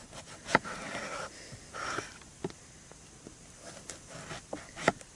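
Kitchen knife slicing an eggplant into rounds on a wooden cutting board: several sharp taps of the blade striking the board, the loudest a little under half a second in.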